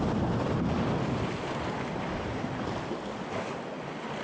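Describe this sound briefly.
Surf breaking and washing up on a beach, with wind on the microphone.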